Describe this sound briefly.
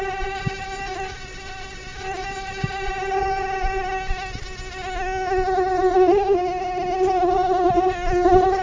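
Mosquito wings whining.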